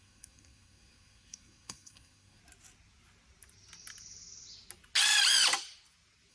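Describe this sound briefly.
Cordless power driver running screws into wooden rack timbers.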